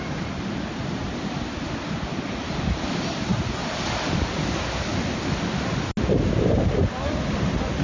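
Rough sea surf churning and breaking on the shore, with wind buffeting the microphone. About six seconds in the sound cuts out for a moment, then comes back with louder buffeting.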